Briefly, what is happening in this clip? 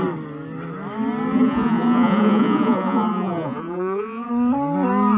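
A herd of black beef cattle mooing, several long calls overlapping one after another with hardly a gap.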